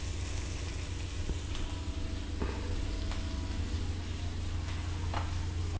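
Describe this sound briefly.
Chopped onions sizzling in hot butter on an iron tawa.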